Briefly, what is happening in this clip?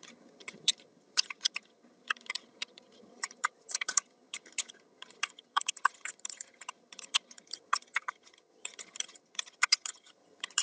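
Cast aluminium ingots clinking and knocking against one another as they are stacked by hand into a wooden crate.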